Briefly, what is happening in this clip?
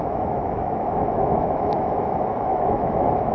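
Steady rush of wind and tyre noise from a road bike rolling at speed within a group of riders, with wind on the microphone.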